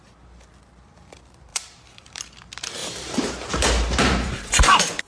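A foot moving and stamping on a wooden floor: shuffling and thuds that build up in the second half, ending in one sharp thump near the end.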